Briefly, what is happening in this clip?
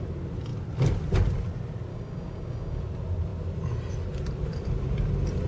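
Car in motion heard from inside the cabin: a steady low engine and road rumble.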